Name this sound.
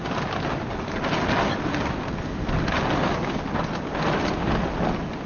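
plastic sheet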